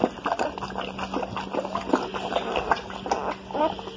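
Bully mother dog licking a newborn puppy out of its birth sac: rapid wet licking and smacking clicks, with a brief high squeak from a newborn puppy near the end.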